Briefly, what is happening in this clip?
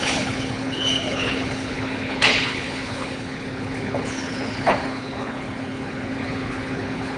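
Steady hum of running factory machinery in a wood-products plant, with scattered sharp knocks and clatters.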